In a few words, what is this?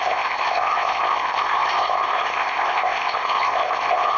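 water spray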